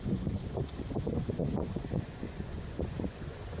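Wind buffeting the microphone: a low rumble broken by irregular gusts.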